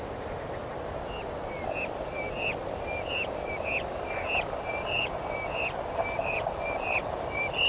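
A bird calling over and over from about a second in, about three calls every two seconds, each a short flat note that flicks upward at its end, over a steady outdoor ambient hiss.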